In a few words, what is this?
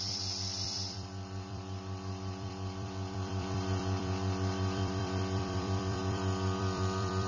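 vacuum pump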